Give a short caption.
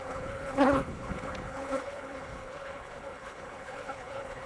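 Honey bees buzzing around a hive entrance: a steady hum of many bees.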